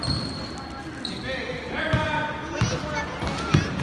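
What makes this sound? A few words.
basketball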